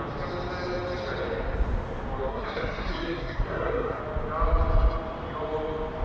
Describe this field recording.
Slightly outside Newcastle Central Station. Newcastle upon Tyne. Trains arrival and speakers call.